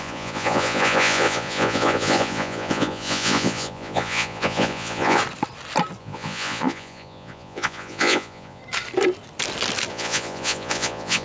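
Camping gear being handled: a compact camping stove set pulled from its mesh bag and its metal and plastic parts taken apart and fitted together, giving many sharp clicks and knocks over soft rustling. Near the end a hand brushes across a tree stump.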